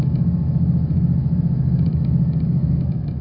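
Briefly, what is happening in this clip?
Diesel railcar running, heard from inside the car: a loud, steady low engine drone.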